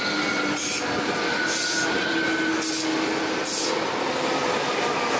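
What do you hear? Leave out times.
SBB ETR 610 tilting electric trains running past close by: a steady rumble and rush of wheels on rails.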